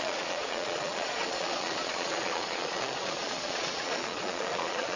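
Steam roller running as it moves, with a steady hiss of steam.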